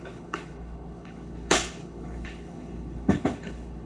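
A handful of separate sharp clicks and taps from a metal measuring spoon and a plastic ingredient canister being handled over a plastic mixing bowl. The loudest tap comes about halfway through and a quick pair follows later, over a faint steady hum.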